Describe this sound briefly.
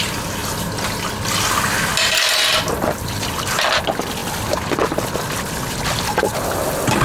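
Kitchen tap running into a sink while dishes and a glass jug are washed by hand, with clinks of dishes against the sink.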